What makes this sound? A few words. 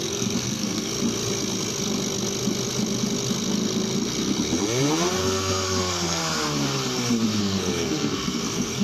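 outboard motor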